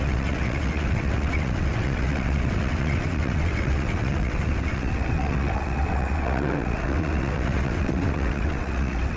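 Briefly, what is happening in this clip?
Electric commuter train running along the line, heard from the driver's cab: a steady rumble of wheels on rail with a faint high steady whine.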